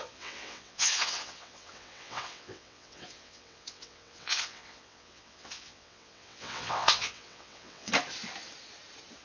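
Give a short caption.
Cordless drill with a 3.5 mm bit running at steady speed, drilling out the centre of plastic stormtrooper helmet mic tips.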